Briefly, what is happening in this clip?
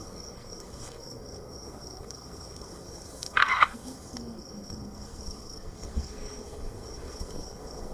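Night insects such as crickets chirping in a steady, evenly pulsing rhythm.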